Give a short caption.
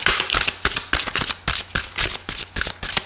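Deck of tarot cards being shuffled by hand, overhand.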